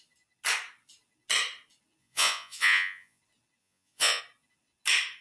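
A pair of spoons played as a percussion instrument, clacked slowly in a pattern against the leg, hand and arm. Sharp single clacks come about once a second, with one quick pair near the middle and a short gap after it.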